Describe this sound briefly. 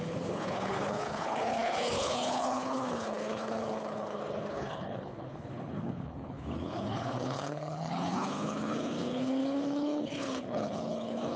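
Several cars accelerating hard away one after another, their exhausts revving up and dropping back as they shift.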